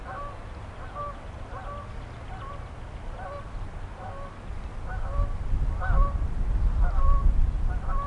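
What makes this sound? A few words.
goose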